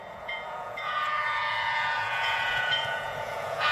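Sound-equipped model diesel locomotives with an air-horn sound: a short toot, then a long steady multi-tone blast. Near the end a louder running sound swells as the locomotives come out of the tunnel.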